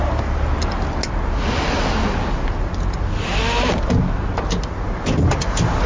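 Sounds of getting out of a Range Rover: a couple of sharp clicks and some rustling, then the car door opening with a clunk just after three and a half seconds in. Low thuds and a quick run of small clicks follow near the end as she steps out.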